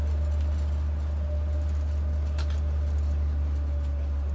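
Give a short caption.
Bus engine and road noise heard from inside the cabin while driving.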